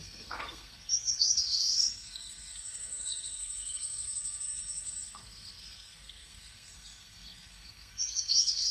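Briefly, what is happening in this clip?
Wild birds singing over the murmur of a stream.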